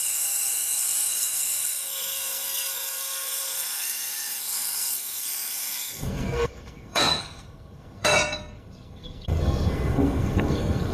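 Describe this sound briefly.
Angle grinder with an abrasive cut-off disc cutting through a rusty steel rail section.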